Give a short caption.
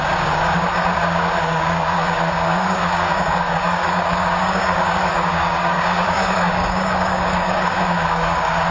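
Blade 350QX quadcopter's electric motors and propellers buzzing steadily in flight, heard close up from its onboard camera, the pitch wavering slightly as the motors adjust.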